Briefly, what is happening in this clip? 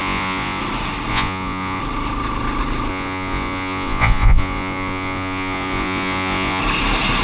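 Suzuki DR-Z400 single-cylinder dirt bike engine running steadily at riding speed on a gravel road, with road and wind noise. Its pitch shifts a little as the throttle changes.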